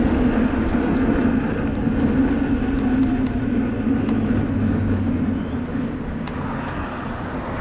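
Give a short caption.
Electric unicycle rolling along a street at a steady speed: a constant hum from its hub motor over tyre rumble and wind on the microphone.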